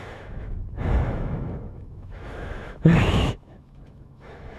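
A person breathing heavily close to the microphone: a run of separate breaths, each under a second, with one short, loud, sharp breath about three seconds in.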